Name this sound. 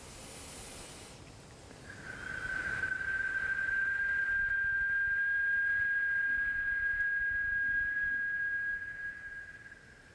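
whistle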